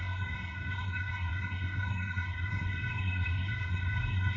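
Railroad grade-crossing warning bell ringing in a steady rhythm of just under two dings a second, over the low rumble of an approaching diesel freight train that grows slightly louder.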